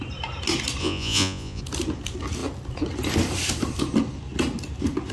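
Dull utility razor knife cutting and scraping through packing tape on a cardboard box, in scattered small clicks, scrapes and short tearing sounds.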